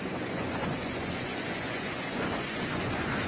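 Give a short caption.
Cyclone-force wind and wind-driven rain lashing trees, with wind buffeting the microphone: a loud, steady rush that does not let up.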